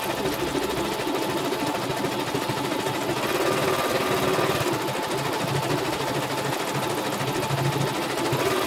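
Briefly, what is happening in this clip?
CNY computerized embroidery machine running steadily while stitching out a design, louder in a few stretches.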